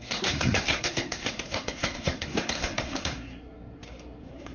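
A deck of cards being shuffled: a fast run of crisp clicks, about ten a second, that stops a little over three seconds in.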